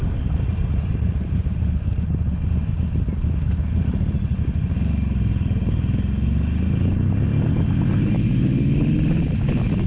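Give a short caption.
Harley-Davidson Iron 883's air-cooled V-twin running steadily at highway speed.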